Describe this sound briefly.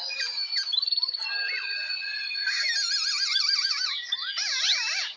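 Several songbirds singing at once: overlapping clear whistles, fast trills and wavering warbles.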